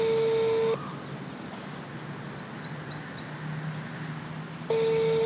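Telephone ringback tone heard through a smartphone's loudspeaker: two steady one-second tones four seconds apart, the line ringing while the call waits to be answered. Between the rings a bird chirps a few short rising notes.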